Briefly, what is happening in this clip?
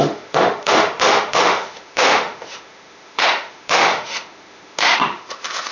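Steel claw hammer driving 1½-inch common nails into a small wooden block, starting the nails until their points just peek through.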